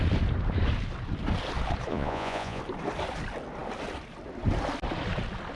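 Gusty wind buffeting the microphone, a rumbling rush that is heaviest in the first couple of seconds and then eases, with a brief thump near the end.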